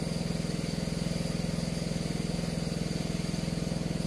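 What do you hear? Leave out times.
An engine running steadily.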